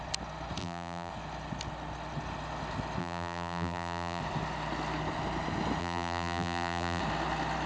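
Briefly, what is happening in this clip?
Allis-Chalmers HD-11 crawler dozer's diesel engine running steadily as the machine crawls.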